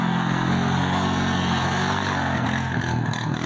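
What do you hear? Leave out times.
ATV engine running under load as the quad pushes through a deep mud hole. The pitch rises and dips slightly with the throttle.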